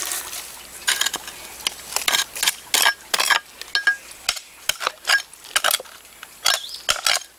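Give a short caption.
Small hand hoe digging into stony soil.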